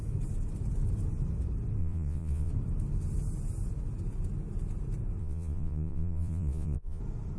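Steady low rumble of road and engine noise inside a moving car's cabin. It cuts out for an instant about six and a half seconds in.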